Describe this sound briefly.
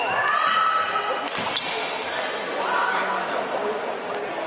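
Badminton rally on a wooden sports-hall court: rackets strike the shuttlecock in sharp, repeated cracks, while shoes squeak briefly and often on the floor. Voices chatter in the background, and everything echoes in the large hall.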